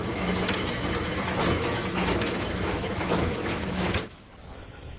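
Kluge platen press running a foil-stamping job on envelopes: steady mechanical clatter with repeated sharp clicks and knocks from the feeder and platen. About four seconds in the sound drops suddenly to a quieter, duller version of the same running.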